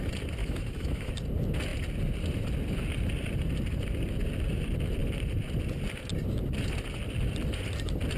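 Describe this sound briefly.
Wind buffeting the microphone of a helmet-mounted camera, over the crunch and clatter of a downhill mountain bike's tyres and frame on a rocky dirt trail.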